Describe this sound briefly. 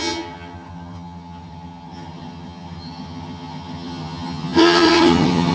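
Train horn sounding two short blasts.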